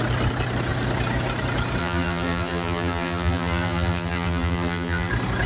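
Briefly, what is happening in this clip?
Mahindra tractor's diesel engine running steadily as it drives a groundnut thresher.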